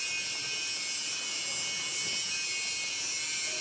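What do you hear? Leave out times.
Domestic pigeons cooing in a loft under a steady high hiss.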